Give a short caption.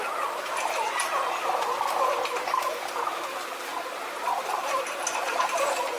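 Feral pigeons feeding and jostling on a concrete ledge: a steady patter of many small quick clicks, with a busy scratchy chatter over it.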